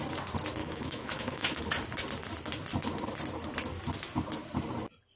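Whole spice seeds crackling and spitting in hot mustard oil, a rapid, irregular run of small pops. The sound cuts off abruptly near the end.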